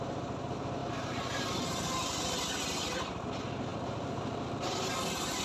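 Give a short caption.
Engine-driven homemade circular sawmill blade ripping lengthwise through a hardwood log.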